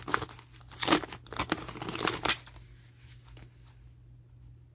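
Wax-paper wrapper of a 1988 Fleer baseball card pack being torn open and crinkled: a quick run of rips and crackles that dies down to faint handling noise about halfway through.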